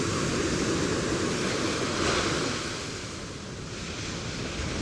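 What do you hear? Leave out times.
Sea surf washing onto a beach.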